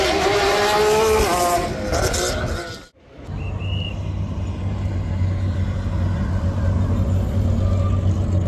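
Porsche 911 RSR flat-six racing engine at high revs as the car passes, its note falling near the end of the pass. After a sudden cut, another 911 RSR's engine idles steadily with a low, even note.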